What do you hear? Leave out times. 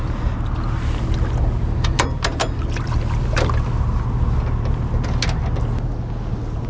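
Boat being launched off its trailer: sharp knocks and clunks of the hull and trailer fittings over a steady low rumble.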